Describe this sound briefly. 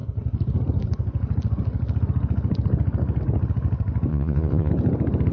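Royal Enfield Bullet 500's single-cylinder engine running at a steady, even pulse on a rough mountain road, heard from the moving bike, with scattered clicks and rattles.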